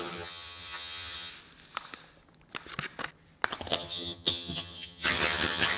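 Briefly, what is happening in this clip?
A run of household handling sounds with knocks and clicks.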